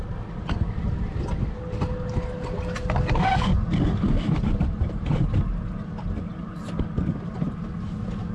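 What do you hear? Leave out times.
Boat's outboard motor running low and steady.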